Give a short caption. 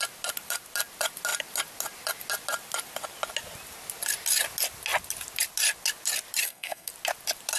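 Metal spoon clinking and scraping against a mortar while stirring a chili dipping sauce.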